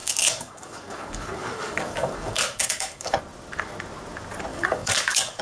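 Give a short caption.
Homemade spring-loaded lever walnut cracker of welded steel cracking walnuts one after another.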